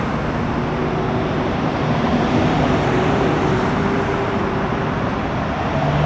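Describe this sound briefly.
Steady roadway noise: vehicle engines running and traffic going by, a continuous rumble and hiss with no distinct impacts.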